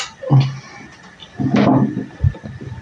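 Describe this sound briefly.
Metal spoon clinking lightly and irregularly against a ceramic bowl of dumplings in broth.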